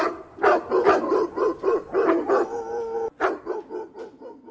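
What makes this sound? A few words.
dog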